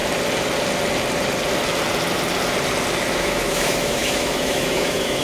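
Country-chicken pieces and masala frying in a wok, a steady, even sizzling hiss.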